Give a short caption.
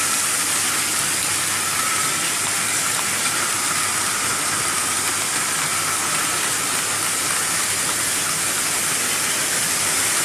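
Several Märklin H0 model trains running together on vintage stamped-metal M-track: a steady rolling rush of wheels on the metal rails with a faint motor whine, swelling a little as trains pass closer.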